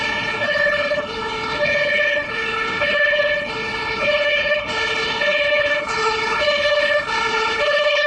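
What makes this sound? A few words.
fire engine siren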